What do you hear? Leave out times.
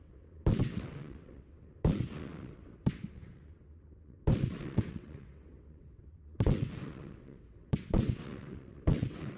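A 40-shot dahlia compound firework cake firing shot after shot.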